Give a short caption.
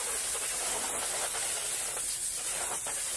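High-pressure washer jet spraying a truck's tyre and the underside of its trailer chassis: a steady loud hiss, with water spattering off rubber and steel that shifts as the jet moves across the surfaces.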